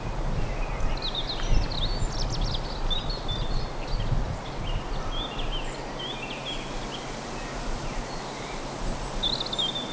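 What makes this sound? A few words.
bird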